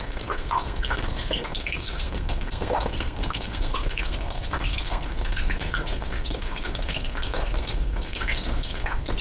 water trickling through the rocks in the narrow, low tunnel.